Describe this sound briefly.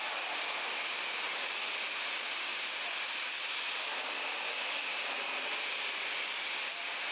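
Oxy-fuel cutting torch on a CNC flame cutting machine hissing steadily as it cuts through mild steel plate: a constant rushing hiss with a slightly shrill edge.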